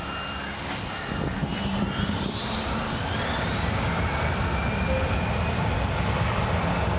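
Embraer Legacy business jet's turbofan engines spooling up on the runway for takeoff: a whine rises in pitch from about one and a half seconds in, then holds steady over a loud, even engine rumble as the jet starts to roll.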